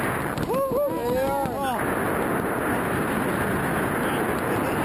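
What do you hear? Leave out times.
Wind rushing and buffeting over the camera microphone under an open tandem parachute canopy.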